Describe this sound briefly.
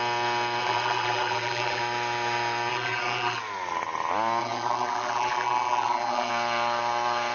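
Small 23cc two-stroke petrol engine of an RC buggy, revving hard.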